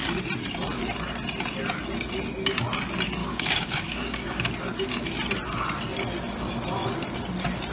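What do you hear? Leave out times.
Wire whisk beating a runny bread pudding mixture in a ceramic bowl, its wires scraping and ticking against the bowl over and over.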